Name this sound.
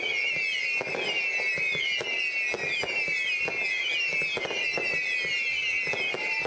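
fireworks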